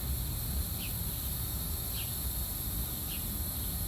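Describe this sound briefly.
Old ceiling fan turning slowly.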